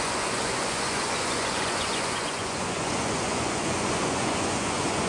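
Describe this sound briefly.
Rushing water.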